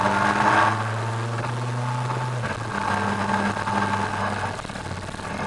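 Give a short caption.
Kawasaki ZRX1200R's inline-four engine under way on the road.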